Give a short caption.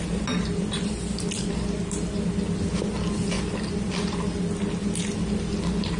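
Metal fork and spoon clinking and scraping against a glass bowl of noodles in scattered taps.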